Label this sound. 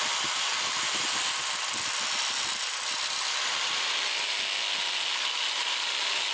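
sanding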